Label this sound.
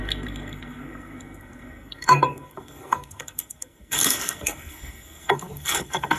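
glassware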